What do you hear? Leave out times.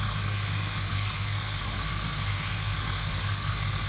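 Van's RV-7 light aircraft in flight.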